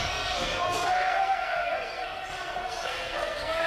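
Basketballs bouncing on a gym floor, with a steady high ringing tone and its overtones held over them.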